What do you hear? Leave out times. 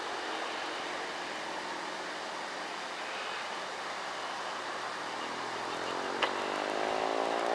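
Road traffic on a hill, with a loaded Mitsubishi dump truck's diesel engine pulling uphill among cars and motorcycles.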